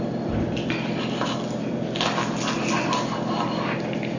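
Romaine lettuce leaves crinkling and crunching softly as a lettuce-wrap taco is folded by hand on a wooden cutting board, with one brief, louder sharp sound near the end.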